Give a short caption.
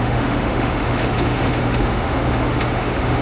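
Cooking oil poured into a hot frying pan.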